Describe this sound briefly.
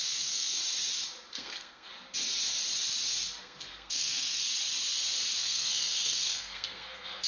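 Paint spray gun spraying skirting board.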